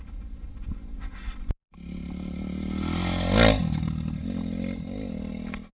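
Low wind-like noise, then a motocross bike riding on a dirt track: its engine builds, is loudest about halfway through as it passes, then falls away until the sound cuts off.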